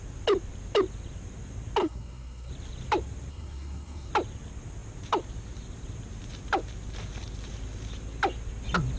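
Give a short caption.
Watercock calling.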